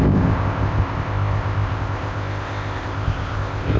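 Wind buffeting the camera microphone, a steady low rumble with gusty swells, over the background noise of city street traffic.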